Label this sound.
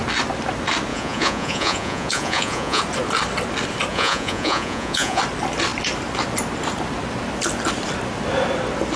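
chewing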